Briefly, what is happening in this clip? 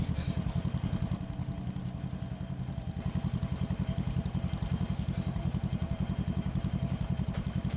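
Tractor engine running with a loud, rapid, even chugging.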